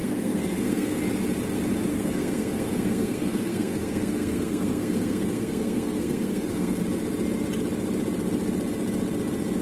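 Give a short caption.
Lavamac 11 kg commercial washer-extractor in its final spin: a steady hum from the spinning drum and motor.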